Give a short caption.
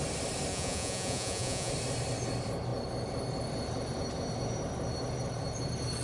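Freight train rolling slowly behind an EMD series 661 diesel-electric locomotive.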